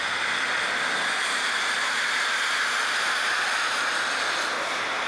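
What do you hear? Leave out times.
Cars driving past on a rain-soaked street, their tyres hissing on the wet road, over steady rain. The hiss swells and fades as each vehicle goes by.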